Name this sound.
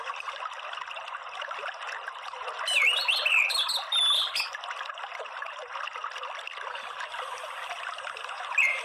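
thrush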